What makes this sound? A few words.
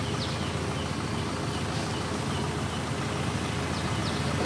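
ambience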